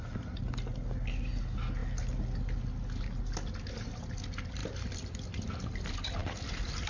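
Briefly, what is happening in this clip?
Water poured from a plastic pitcher over onions and a cucumber on a metal plate, splashing and dripping into a plastic bowl below as the vegetables are washed.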